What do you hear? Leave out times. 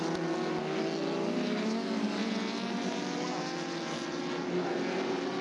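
Engines of several historic single-seater racing cars running hard through a bend, their notes overlapping.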